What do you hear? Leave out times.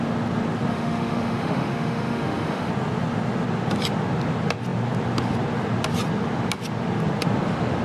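Steady restaurant background noise with scattered sharp clinks of tableware.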